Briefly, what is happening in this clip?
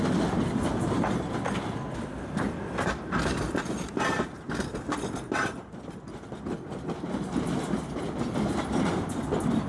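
Tatra T3-family trams rolling past on street track.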